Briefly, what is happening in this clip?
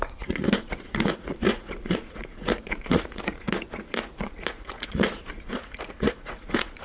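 Close-up crunching and chewing of a chocolate ice cream cone: the hard chocolate coating and crisp wafer cone crackle in a dense run of sharp clicks as it is bitten and chewed, with a few louder bites.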